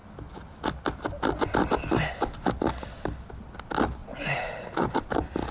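Small saw on a bushcraft knife rasping back and forth through a wooden bow-drill fireboard, cutting the ember notch. Quick short strokes, about four or five a second, start about half a second in, with a brief pause midway.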